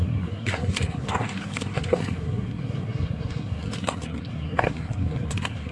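Hands sloshing and digging in shallow pond water and mud while feeling for mud crabs: a handful of short splashes and squelches over a steady low rumble.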